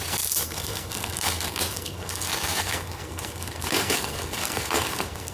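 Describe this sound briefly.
Thin plastic courier mailer bag crinkling and crackling as it is cut and torn open by hand, with many irregular sharp crackles.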